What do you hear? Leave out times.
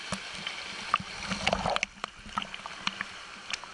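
Water sloshing and splashing against a GoPro's waterproof housing bobbing at the surface of a pool, with many sharp droplet clicks over the steady hiss of a small waterfall. The sound drops and goes dull for a moment several times as the camera dips under.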